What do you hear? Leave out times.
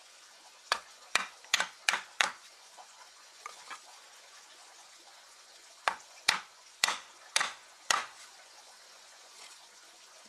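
Wooden slats being knocked down into the slots of a wooden rail with a flat steel tool: sharp wood-on-metal knocks in short runs of three to six, with pauses between runs, over a steady low hiss.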